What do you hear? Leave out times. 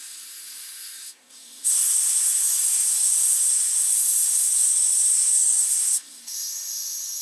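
DeWalt bench grinder running, with a small steel gun part pressed against its spinning buffing wheel: a steady, high buzzing whine.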